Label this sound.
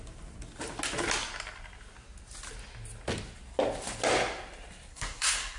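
cordless drill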